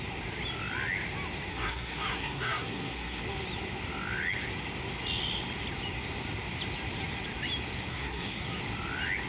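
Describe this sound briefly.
Wildlife ambience: a steady high insect drone.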